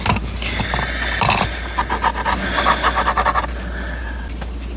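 A sharp knock about one and a half seconds in, then about two seconds of quick scratching strokes of a pencil on drawing paper clipped to a clipboard.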